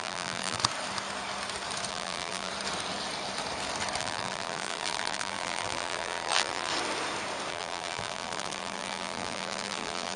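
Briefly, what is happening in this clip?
HO-scale Märklin model train rolling along the track, heard from the camera car riding on it: a steady rattle of wheels on rails.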